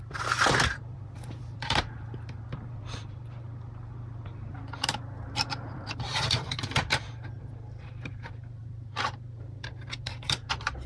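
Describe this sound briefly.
3D-printed plastic parts being handled and fitted together by hand: a series of sharp plastic clicks, taps and short scrapes in separate bursts with brief gaps between them.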